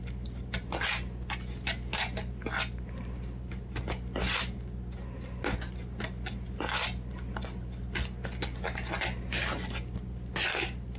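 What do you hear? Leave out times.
Metal spoon stirring and scraping egg-and-flour batter in a plastic mixing bowl, clinking against the sides.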